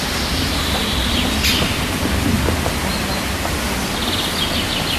Mokrovraty, Mokrovraty, Česko - Forest settlement
A forest settlement with cottages and weekend-houses. Birds singing, human voices and footsteps, dog barking.
Zoom H2n, 2CH, handheld.